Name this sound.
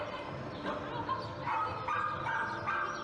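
dog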